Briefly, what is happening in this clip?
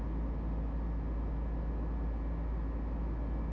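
Steady airliner cabin noise inside a Boeing 767-300: a loud, constant low rumble of engines and airflow with faint steady whining tones.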